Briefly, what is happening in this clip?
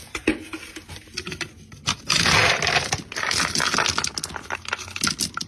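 A plastic scoop digging into dry dog kibble in a plastic storage bin: scattered rattling clicks.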